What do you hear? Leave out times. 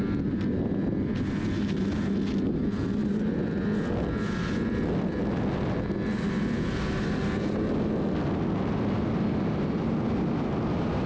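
Sport motorcycle engine running steadily at highway speed, heavily buffeted by wind rushing over the helmet-mounted microphone.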